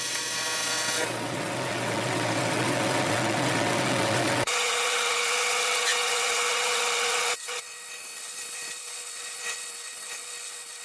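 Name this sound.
TIG welder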